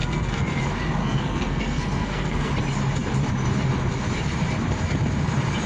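Steady road and engine noise inside a moving car, with a low, even drone underneath.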